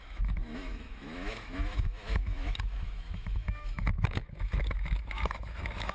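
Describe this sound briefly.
KTM motocross bike's engine revving up and down as it is ridden over a rough dirt track.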